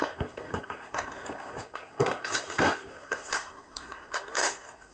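Glass oil bottle and its cardboard box being handled and packed: light scrapes and rustles with a few sharp knocks, the loudest about three and about four and a half seconds in.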